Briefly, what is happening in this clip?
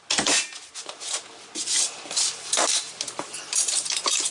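Window trim being installed: a pneumatic nail gun firing and wooden casing boards being knocked and handled, heard as a long run of sharp, irregular clicks and knocks.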